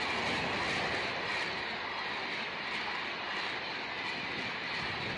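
Gatimaan Express passenger coaches rushing past close by: a loud, steady rush of steel wheels on rail and air.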